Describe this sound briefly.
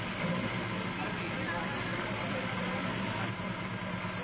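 Rally car engines revving hard through the gears, the pitch climbing and dropping again several times.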